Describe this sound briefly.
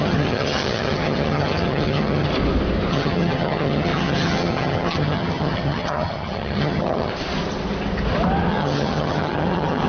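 Sailboat's inboard engine running slowly while manoeuvring alongside, with wind on the microphone and a few short knocks.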